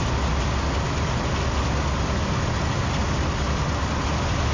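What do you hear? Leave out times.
A combine harvester running steadily: a constant, loud engine-and-machinery drone with a deep low rumble and no changes in pitch or level.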